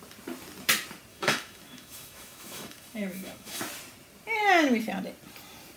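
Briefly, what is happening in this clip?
Rummaging in a drawer for supplies: scattered small knocks, clicks and rattles of things being moved about.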